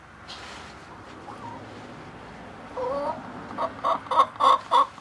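A hen sitting in a hay nest clucking: a faint short call about one and a half seconds in, then from about three seconds in a quickening run of loud, repeated calls at about three a second.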